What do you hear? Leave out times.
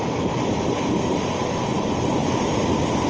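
Large propane torch burning steadily: the continuous rushing noise of its flame, played over stainless steel to heat-tint it blue.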